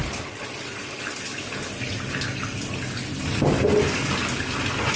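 Cold water running from a kitchen tap into a stainless steel sink while a pot of pasta water is poured out into a colander, a steady rush of water. About three and a half seconds in there is a brief louder clatter.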